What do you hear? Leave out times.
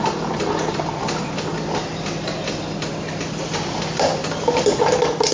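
A spatula stirring melting chocolate and hot cream in a large aluminium pan, scraping with light ticks against the pan.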